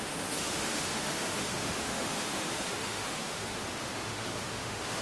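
Sea surf washing and churning against a rocky seawall: a steady, even rushing noise.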